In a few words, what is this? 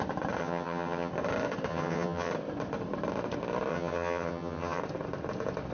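scooter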